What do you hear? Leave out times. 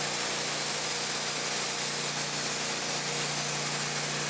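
Wood-Mizer LT15 Wide portable band sawmill sawing through a log: the engine runs steadily under load while the band blade cuts the wood.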